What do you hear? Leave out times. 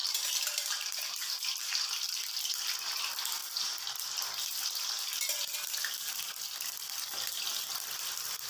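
Cubes of tofu deep-frying in hot oil in a wok.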